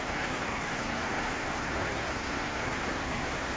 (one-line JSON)
{"title": "Klein Wall, Löcknitztal, Grünheide, Deutschland - sound of river Löcknitz", "date": "2015-04-11 16:30:00", "description": "sound of the beautiful river Löcknitz, at village Klein Wall, near bridge\n(Sony PCM D50, DPA4060)", "latitude": "52.42", "longitude": "13.87", "altitude": "45", "timezone": "Europe/Berlin"}